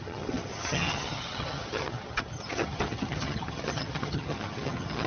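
Donkey's hooves and people's shoes shuffling and scuffing on dry gravelly ground as the donkey moves about and its hind leg is taken up, a run of irregular small knocks and scrapes, with a short hiss about half a second in.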